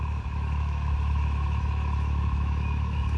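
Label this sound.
tractor engine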